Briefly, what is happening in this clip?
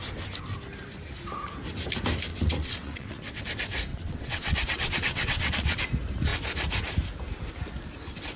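Cloth rag rubbing over the gauge face and metal housing of a Mercedes-Benz W123 instrument cluster in quick back-and-forth scrubbing strokes.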